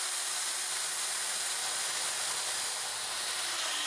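Angle grinder with a flap disc grinding down the steel outer race of an old bearing: a steady motor whine over a rasping grind. Near the end the pitch starts to fall as the grinder winds down.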